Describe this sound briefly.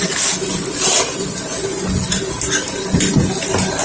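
Kitchen clatter.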